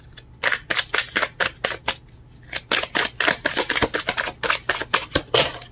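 A deck of cards being shuffled by hand: a quick run of crisp card flicks and slaps, several a second, with a short pause about two and a half seconds in.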